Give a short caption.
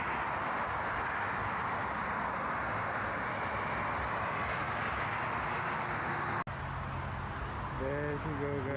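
Steady rushing roar of distant road traffic.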